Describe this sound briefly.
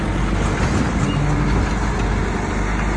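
Heavy diesel earthmoving machinery running under work, with a few sharp clanks.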